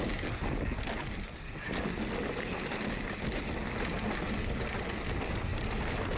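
Pivot Switchblade mountain bike rolling fast down a dirt trail: tyre rumble on the dirt with frequent knocks and rattles from the bike over bumps, under heavy wind buffeting on the microphone.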